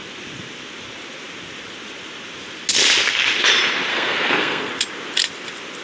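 A single rifle shot from a suppressed Remington 700 in .308 Win about two and a half seconds in, with a rolling echo that dies away over about two seconds, and two short sharp clicks shortly after. A steady hiss of rain runs underneath.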